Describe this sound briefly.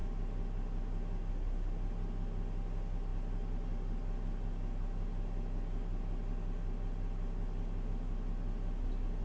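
Diesel engine of a Solaris Urbino 15 city bus idling steadily.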